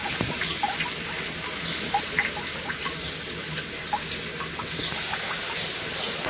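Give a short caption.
Water trickling and dripping in a fish-breeding pond: a steady hiss with scattered small drips.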